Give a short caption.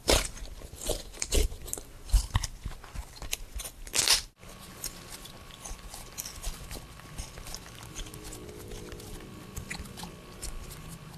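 Butter slime squished, folded and poked by hand, giving irregular clicks and little pops as trapped air bursts.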